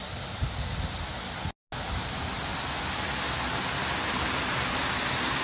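Steady rushing noise of a hailstorm, rain and running water, with low wind thumps on the microphone in the first second and a half. After a brief dropout just under two seconds in, it comes back as an even, louder rush.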